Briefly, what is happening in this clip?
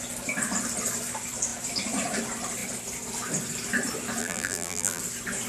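Aquarium water trickling and splashing steadily, with a faint steady low hum underneath.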